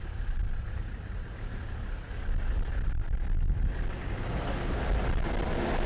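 Toyota Land Cruiser troop carrier's engine running and its tyres rolling over gravel as it drives toward the listener. It gets louder about two seconds in and builds further near the end.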